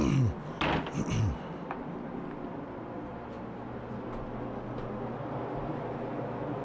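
Rotary carpet-cleaning machine being tipped back on its wheels and moved, with clatter and a sharp knock about half a second in. After that comes a steady mechanical hum.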